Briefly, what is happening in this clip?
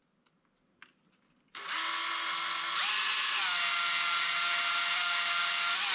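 Cordless drill with a 5/64-inch bit drilling out the posts in a die-cast toy car's base.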